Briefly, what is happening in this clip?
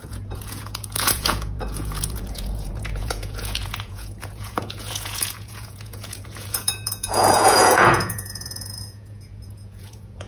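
Thick slime being squeezed and kneaded by hand, crackling and popping in short bursts as air pockets squish out.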